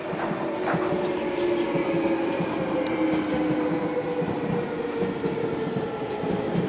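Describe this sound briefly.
Alstom 1996 stock Jubilee Line deep-tube train running into the platform: its GTO inverter propulsion whines in several steady tones that slowly fall in pitch as the train slows, over the rumble of wheels on rail.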